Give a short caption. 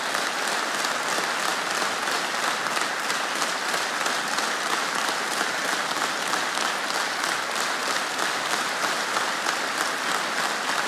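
Large theatre audience applauding.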